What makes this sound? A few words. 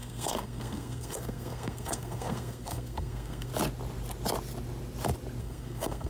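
squishy toy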